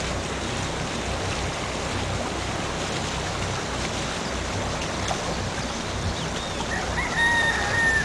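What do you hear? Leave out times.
Steady rushing of wind and water past a sailing catamaran.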